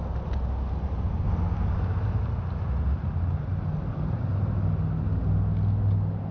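Street traffic: a motor vehicle's engine running close by, a steady low rumble that grows a little louder around five and a half seconds in.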